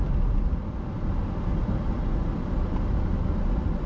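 Steady low rumble of a manual car's engine and tyres heard inside the cabin, the car creeping forward in first gear at about 5 km/h on the clutch.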